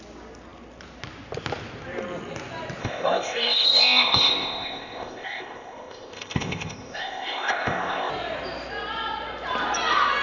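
Volleyball players calling out and shouting in a reverberant gym, with sharp knocks of the volleyball about one and a half seconds in and again around six and a half seconds, where the serve is struck.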